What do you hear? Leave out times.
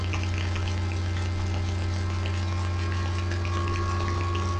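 Steady low hum, with faint scattered clicks.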